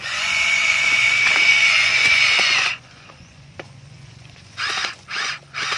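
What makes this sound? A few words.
RC excavator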